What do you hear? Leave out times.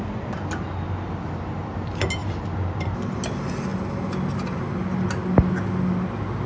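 Metal knife and fork clinking and scraping against a metal tart pan as baked egg tarts are prised out of their cups: a handful of light taps.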